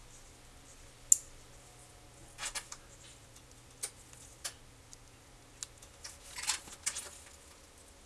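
Small clicks and short light scrapes of a watchmaker's metal hand tools on a watch dial and bench, over a low steady hum. The sharpest click comes just under one and a half seconds in.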